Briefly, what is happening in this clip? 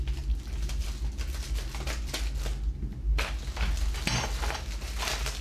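Clear plastic packaging crinkling and rustling as it is pulled off a model plane's landing gear and wheels, with light clicks of the parts being handled.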